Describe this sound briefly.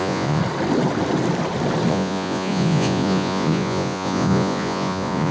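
Steady rushing of a shallow river running among boulders, with wind buffeting the microphone and two faint clicks.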